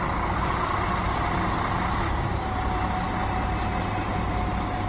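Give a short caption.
Polish SA105 diesel railbus pulling into the platform.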